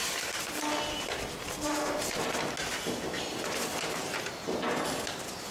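A folded paper instruction leaflet being unfolded and handled: irregular crinkles and rustles of paper.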